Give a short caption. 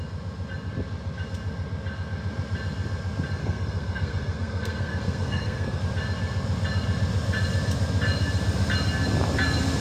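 GE P42DC diesel locomotive's V16 engine working hard as it pulls a passenger train away from a station, growing louder as it draws near and passes close by. A high, evenly repeating ring sounds above the engine throughout.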